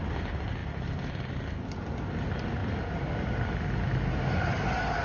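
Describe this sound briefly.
Motor vehicle engine noise.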